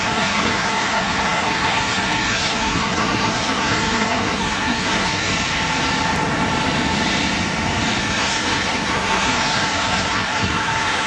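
Airbus A320 jet engines at takeoff power as the airliner climbs away after lift-off. The sound is loud and steady: a rushing noise with a buzzing layer of many steady tones.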